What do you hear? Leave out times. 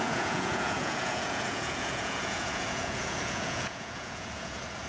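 Ganz-built Árpád railbus running on its diesel engine as it approaches and passes close by.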